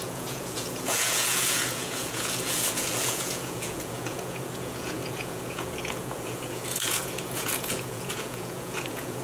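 Close-miked mouth sounds of a person chewing fried food, with a loud crunchy stretch about a second in, a sharp crackle about six and a half seconds in, and small wet clicks throughout.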